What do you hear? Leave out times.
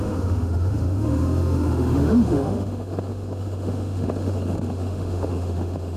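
BMW R1200GS Adventure's flat-twin boxer engine running at cruising speed, heard from the bike with wind rush on the microphone.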